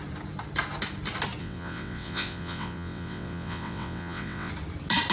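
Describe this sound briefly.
Light scattered clicks and rustles of paper play money being handled.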